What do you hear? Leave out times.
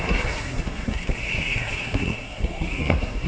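Strong wind buffeting the microphone.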